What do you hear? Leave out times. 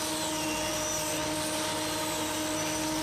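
Homemade exhaust fan running: an electric motor spinning the impeller inside a steel drum housing, giving a loud, steady rush of air over a strong, steady hum.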